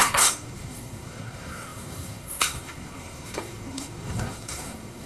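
Plastic mixer-grinder jar being handled and its lid fitted: two sharp plastic clicks near the start and a few lighter knocks later. A faint, thin tone rises and then slowly falls in the middle.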